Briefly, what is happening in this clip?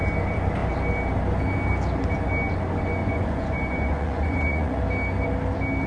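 Grove TM1500 truck crane's diesel engine running as the crane backs up.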